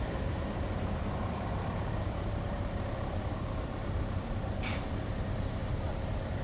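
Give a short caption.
Car engine running at low speed close by as a car pulls slowly past, a steady low rumble.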